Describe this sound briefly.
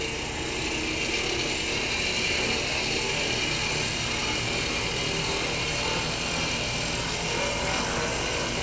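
HO-scale brass F7 A-B diesel model set running on the track: a faint, steady whir of its electric motor and gearing, with a thin, constant whine.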